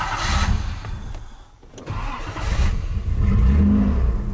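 1986 Nissan 300ZX's 3.0-litre V6 being cranked with its mass airflow sensor missing: the starter turns it over, stops briefly, then cranks again until the engine catches and runs from about three seconds in, with a short rise in revs near four seconds.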